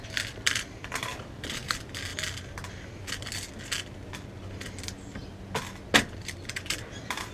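Fingers picking through loose metal fishing hooks in a clear plastic tackle box compartment: irregular small clicks and metallic jingling, the loudest tick a little after five and a half seconds in.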